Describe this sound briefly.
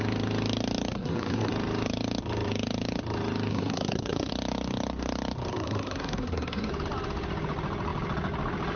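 Engine of a motorized outrigger fishing boat running, a loud rapid pulsing beat.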